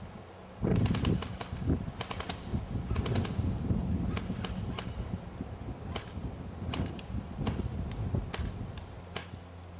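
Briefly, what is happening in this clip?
Airsoft guns firing, in rapid bursts of sharp pops and clicks mixed with single shots.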